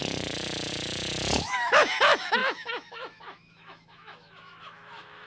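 A raspberry blown close into a microphone: a loud, buzzy lip-flutter lasting about a second and a half. Laughter follows, loud at first and dying away over the next few seconds.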